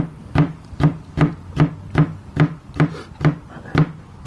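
Kitchen knife chopping against a cutting board: about eleven sharp, even strokes a little over two a second, stopping near the end.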